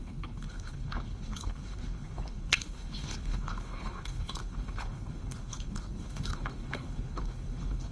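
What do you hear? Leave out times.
A person biting and chewing a crumbly green cookie close to the microphone: many short clicks and crunches at an irregular pace, over a steady low hum.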